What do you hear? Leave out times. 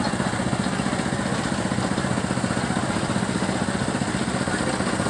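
Small engine of a sugarcane juice crushing machine running steadily with a fast, even pulse.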